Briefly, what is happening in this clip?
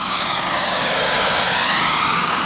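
Small gas-turbine engine and rotor of a large radio-controlled SA 315B Lama scale helicopter flying past low. A steady high turbine whine that drifts slightly down sits over a rushing rotor noise.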